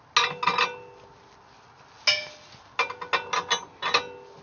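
Steel clevis shackle and its pin clinking and knocking against the tractor's steel frame as the shackle is fitted: sharp metallic clinks with a short ring, two about half a second in, one a little past the middle, then a quick run of them near the end.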